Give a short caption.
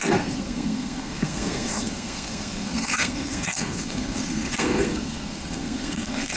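Husks being torn off an ear of fresh corn by hand: a series of short, irregular tearing rips.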